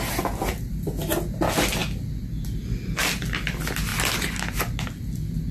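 Clear plastic packaging crinkling and rustling as it is handled, with scattered short crackles and taps over a low steady hum.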